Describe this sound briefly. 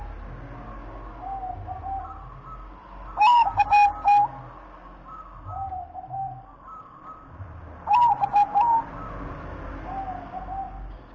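Zebra dove (perkutut) singing in its cage.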